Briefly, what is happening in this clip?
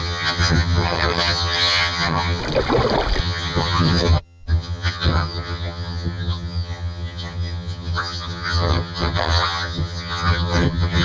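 Oars of a two-seat inflatable boat dipping and splashing in river water, with water lapping around the boat and small irregular splashes.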